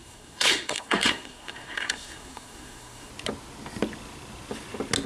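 Sharp plastic clicks and taps as crayon pieces are pressed through the flaps into the cap of a Crayola Crayon Melter pen. There is a quick cluster of clicks in the first second and a half, a few faint taps, and one sharp click near the end.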